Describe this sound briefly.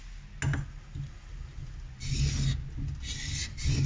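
The back of a laminated Japanese blade rubbed rapidly back and forth on a flat sharpening plate with abrasive grit, a gritty rasping scrape: uradashi, working the back flat.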